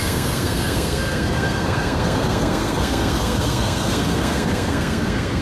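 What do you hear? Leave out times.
A diesel freight train passing close by.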